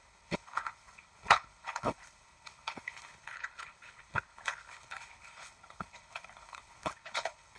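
Small items and packaging being handled by hand: scattered light clicks, taps and rustles, with one sharper click about one and a half seconds in.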